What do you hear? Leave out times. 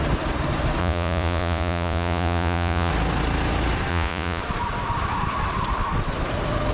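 Go-kart engine running hard on track, its pitch rising repeatedly as it accelerates and falling as it slows, over a steady noisy rumble.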